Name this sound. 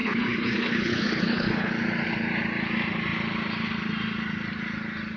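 animal calls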